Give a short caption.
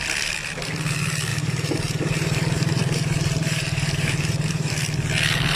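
Small motorcycle engine running steadily under way on a rough, muddy dirt road.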